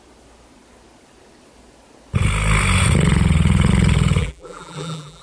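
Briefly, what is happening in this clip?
A sleeping dog snoring.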